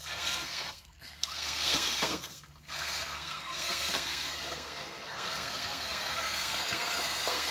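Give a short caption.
Scale RC crawler trucks wading through deep creek water: steady splashing and churning from the wheels, with the whine of their electric motors and gears.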